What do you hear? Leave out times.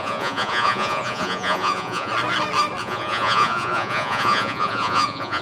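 A flock of greater flamingos calling, many goose-like honks overlapping in a dense, continuous chorus.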